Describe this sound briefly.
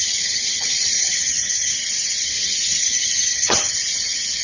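A steady, high-pitched insect chorus of crickets and other night insects.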